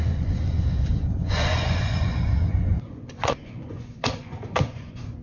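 Low steady rumble of a car's interior, with a brief rustle in the middle, cutting off suddenly about three seconds in. A quieter room follows, with four sharp clicks or knocks at uneven intervals.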